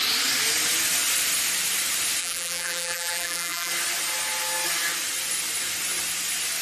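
Electric angle grinder with a cutting disc running and cutting steadily, a constant motor hum under the noise of the cut, easing off a little near the end.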